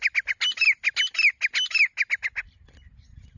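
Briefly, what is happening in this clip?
Grey francolin calling.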